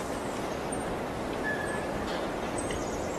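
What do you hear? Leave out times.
Outdoor ambience.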